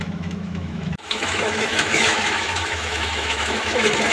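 Onion-and-capsicum gravy thickened with cornflour slurry, bubbling and sizzling hard in a kadhai on the flame. It comes in suddenly about a second in, after a low hum that cuts off.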